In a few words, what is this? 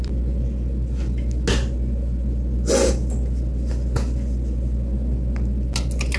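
frying pan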